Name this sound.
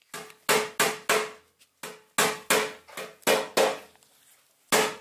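hammer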